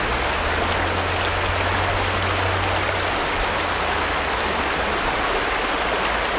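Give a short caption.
Shallow, rocky brook rushing over stones: a steady rush of water that doesn't change.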